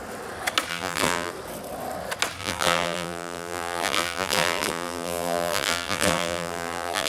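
Skateboard rolling on asphalt with sharp clacks that come in pairs every second or so. Near the end the tail pops for an ollie and the board lands.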